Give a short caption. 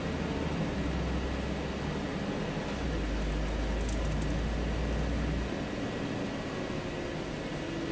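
Scania N94UD double-decker bus on the move, heard from inside on the upper deck.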